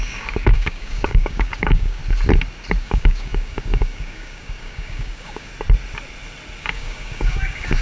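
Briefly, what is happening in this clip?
Skis sliding and scraping over groomed snow, with irregular clicks and knocks from ski poles and gear, several of them loud, over a low rumble.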